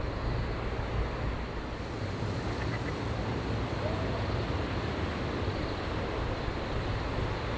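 Steady rush of running water, with a low wind rumble on the microphone.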